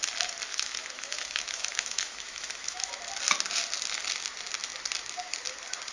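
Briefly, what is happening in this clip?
Oil sizzling with frequent small crackling pops under a mkhanfar pancake frying in a small pan.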